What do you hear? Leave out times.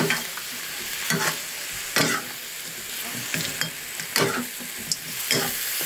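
Food sizzling in hot oil in a cooking pan while being stirred, with irregular clicks and scrapes of a spoon against the pan.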